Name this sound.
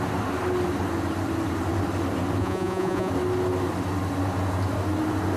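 motor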